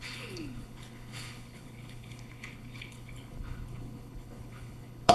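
Water poured from a plastic cup into a glass baking dish of ice cubes, trickling and dripping onto the ice. A single sharp knock comes near the end.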